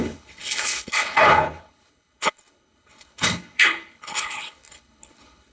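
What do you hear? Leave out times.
Ceramic tiles and tiling tools being handled.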